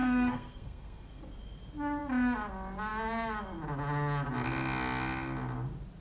Mladinska, Maribor, Slovenia - late night creaky lullaby for cricket/13
cricket outside, exercising creaking with wooden doors inside